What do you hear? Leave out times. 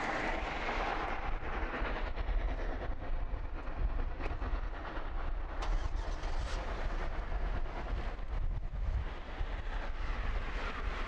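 Steam whistle of Mikado (2-8-2) steam locomotive #3254 sounding a chord of several notes in two long blasts.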